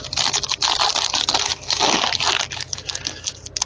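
A Panini Prizm cellophane card pack being torn open and its wrapper crinkled by gloved hands: a quick, uneven run of crackles and rustles, thinning out toward the end.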